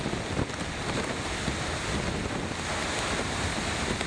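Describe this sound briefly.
Hurricane-force wind and driving rain, the gusts buffeting the microphone with a heavy rumble.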